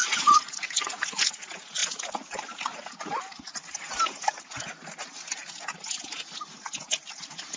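African wild dogs scuffling and moving about in sand close to the microphone, with irregular scratching and clicking throughout. A few short, high squeaks come from the pack near the start and again about four seconds in.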